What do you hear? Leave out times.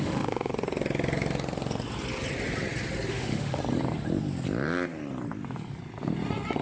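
Motorcycle engine running close by amid road traffic.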